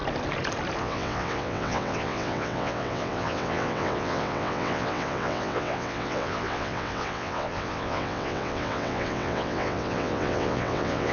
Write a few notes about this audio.
Sound of the waves, The sound of water, Zoom H6 M/S